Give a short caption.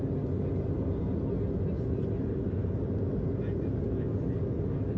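Loud, steady low mechanical drone that starts abruptly and holds level throughout.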